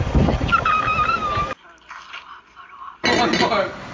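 Rumble and wind noise of a golf cart ride with a voice over it. After a quiet gap, from about three seconds in, a glass lid clinks against a glass bowl of spaghetti.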